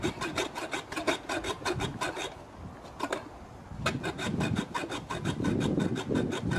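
Junior hacksaw cutting through the protruding end of a bolt in quick back-and-forth strokes. The sawing stops for about a second and a half near the middle, then starts again.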